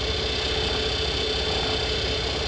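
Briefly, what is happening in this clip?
Small lathe running steadily while 1200-grit paper is held against the spinning nickel silver male ferrule of a bamboo fly rod, sanding it down to size for a slide fit.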